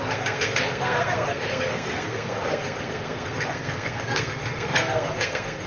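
Indistinct voices over steady background noise, with a few short sharp clicks.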